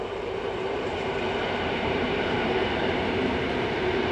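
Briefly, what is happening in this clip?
Electric multiple-unit train approaching and passing close by.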